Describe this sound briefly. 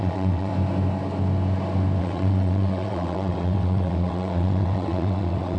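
Polaris RZR side-by-side driving along a paved road: its engine and drivetrain run with a steady low drone.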